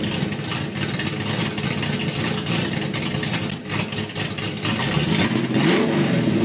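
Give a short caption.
Saleen S281 Mustang's V8 idling through its exhaust and being revved in quick blips while parked. The pitch climbs and falls back several times.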